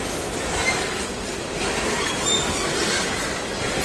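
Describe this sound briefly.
A slow freight train of refrigerated boxcars rolling past at close range: a steady rumble of steel wheels on the rails.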